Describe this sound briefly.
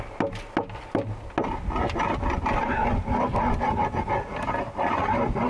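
Hammer driving nails into a rough-sawn wooden strapping board on a house wall.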